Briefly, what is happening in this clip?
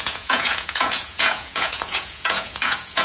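Spices and curry leaves sizzling in hot oil in a non-stick frying pan, with a steel spoon stirring and scraping against the pan again and again. This is a South Indian tempering of mustard seeds, cumin, chana dal, dried red chillies and curry leaves, fried until the dal turns reddish.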